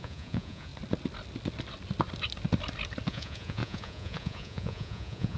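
Hoofbeats of a ridden Quarter Horse gelding moving at a steady gait over a soft dirt arena, a run of dull thuds that grows loudest as the horse passes close by around the middle and then fades as it moves away.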